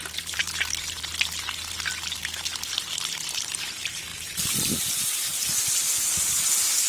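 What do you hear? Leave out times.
Water from a garden hose spraying into a clogged oil cooler's coolant passage under pressure to flush it out, splashing and trickling onto gravel.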